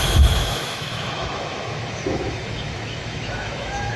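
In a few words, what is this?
thump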